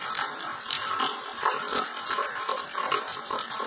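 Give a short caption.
Water moving inside an upside-down plastic bottle held over a steel sink, an uneven steady watery noise.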